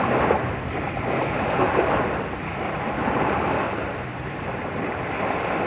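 A boat's engine running steadily with a low hum, under water rushing and splashing past the hull and wind on the microphone.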